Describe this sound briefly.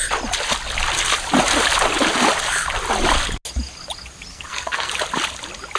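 Water splashing and sloshing in a shallow stream as a person wades and gropes with her hands in the water, in uneven bursts.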